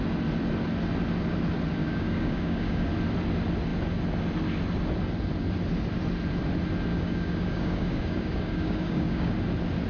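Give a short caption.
CFMOTO 450L ATV's single-cylinder engine running steadily while the quad cruises along, a loud even drone with no revving or gear changes.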